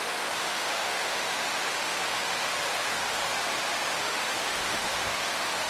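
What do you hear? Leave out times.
Japanese garden waterfall: water falling and splashing in a steady rushing hiss.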